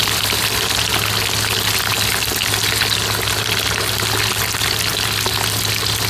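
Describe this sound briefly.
Raw chicken chunks sizzling and spitting in hot oil in a wok.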